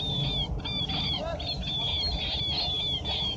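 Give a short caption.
Many munias chirping without pause in thin, high, down-slurred notes.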